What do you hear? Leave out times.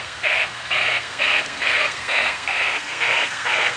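Lionel O scale model train engine running on the track: a steady rushing mechanical noise.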